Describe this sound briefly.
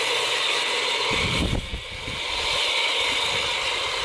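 Two battery-powered garden-railway diesel locomotives running steadily along the track, pushing a snow plough through snow: a steady mechanical whir from their motors and gears.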